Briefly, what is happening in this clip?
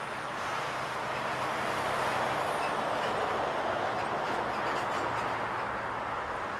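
Boeing 747-400's four jet engines spooling up to take-off power.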